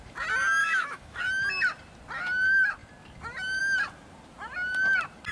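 Ring-billed gull squawking over and over: a series of harsh, pitched calls about one a second, each rising and dropping at its ends.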